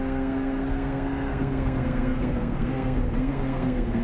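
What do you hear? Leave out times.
Citroën Saxo A6 rally car's 1.6-litre four-cylinder engine heard from inside the cockpit, running at steady high revs down a straight with road and wind noise underneath.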